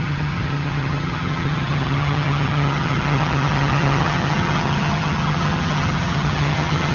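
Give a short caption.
John Deere tractor's diesel engine pulling a Krone stubble plough through the field.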